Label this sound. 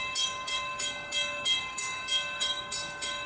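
crossing bell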